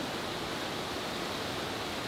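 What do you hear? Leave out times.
Fast-flowing river rushing steadily over rapids, an even noise of water with no breaks.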